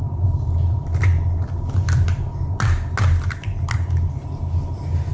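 Plastic rings of a baby's stacking toy being handled, a few irregular light clicks and knocks as pieces are pulled off, set down and picked up, the sharpest just past the middle, over a steady low hum.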